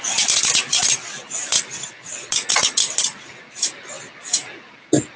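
A hand rubbing a BMX bike's rear rim clean with spit: a quick, uneven run of short, sharp rubbing strokes that stops a little over four and a half seconds in.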